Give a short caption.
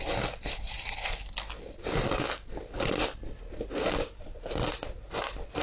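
A person chewing mouthfuls of crushed coloured ice.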